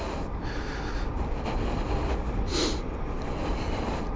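Wind rumbling steadily over the microphone of a bicycle riding at speed. The rider's breathing puffs every second or so.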